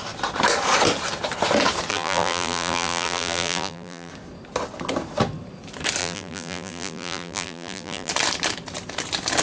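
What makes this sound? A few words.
plastic bag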